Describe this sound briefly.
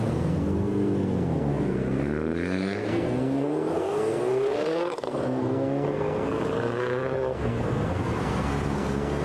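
Tuned car engines revving hard as cars pull away one after another, the pitch climbing and falling several times.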